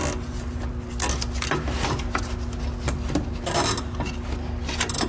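Gloved hands working a plastic zip tie around a bracket and fastener in a car's engine bay: scattered rustles, scrapes and small plastic clicks, a handful of short bursts with a busier cluster near the middle, over a faint steady hum.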